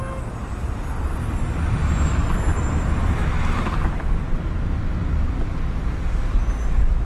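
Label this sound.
traffic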